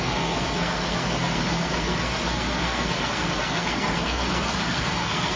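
Home-built crankshaft-and-flywheel magnet machine running steadily under its 12 V electric drive motor, giving an even low mechanical hum with no change in speed.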